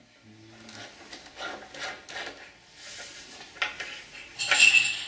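Metal fittings of a glass sliding-door system clinking and scraping as they are handled and tightened with a hex key against the glass panel. The loudest is a sharp, ringing clink about four and a half seconds in.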